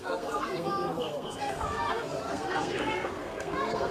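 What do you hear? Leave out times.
Many children's voices shouting and calling over one another during play, overlapping so that no clear words come through.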